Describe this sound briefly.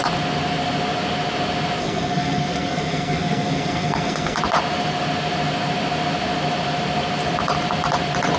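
A small paintbrush tapping dots of paint onto a stretched canvas.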